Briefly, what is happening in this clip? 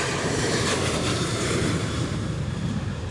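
Airbus A330-900neo's Rolls-Royce Trent 7000 turbofans running at taxi power as the airliner taxis past.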